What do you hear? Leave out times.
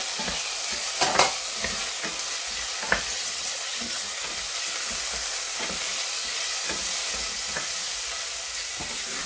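Sliced pork sizzling in hot oil in a stainless steel pan.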